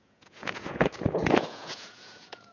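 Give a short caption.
Close handling noise: rustling and crinkling of plastic with scattered small taps.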